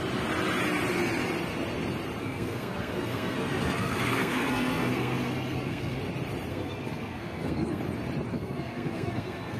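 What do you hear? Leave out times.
Intercity passenger train running fast across a long bridge, heard from an open carriage window: a steady rushing rumble of wheels and air that swells and fades.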